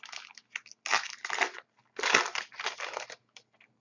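A hockey trading card pack wrapper being torn open and crinkled, in a run of rustling crackles. The two loudest come about one and two seconds in.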